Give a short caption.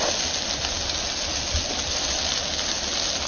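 Food sizzling in a frying pan, with scattered pops and crackles.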